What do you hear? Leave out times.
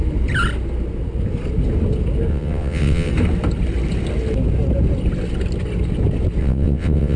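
Steady low rumble of a sportfishing boat's engine with wind on the microphone and water against the hull.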